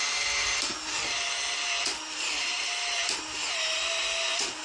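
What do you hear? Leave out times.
Milwaukee M12 ProPEX expansion tool running.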